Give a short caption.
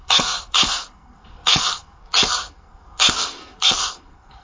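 M4-style airsoft rifle fired in single shots.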